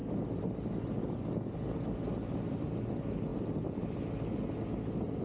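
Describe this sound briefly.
Vespa GTV 300 scooter underway at a steady speed: its single-cylinder engine drones low and even under a constant rush of wind on the microphone.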